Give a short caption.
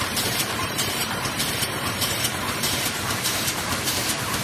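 Automatic eraser packaging machine (paper-sleeve and BOPP film overwrapping) running steadily.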